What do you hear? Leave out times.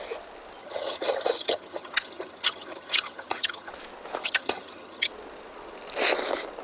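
Close-miked chewing of hand-fed rice and dal, with many sharp, wet mouth clicks at an uneven pace and a few brief, softer rustles.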